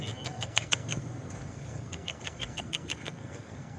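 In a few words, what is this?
cat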